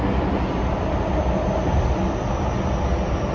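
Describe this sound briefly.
Tokyo Metro 10000 series subway car running through a tunnel, heard from inside the car: a steady rumble of wheels on rail, with a faint high whine slowly falling in pitch.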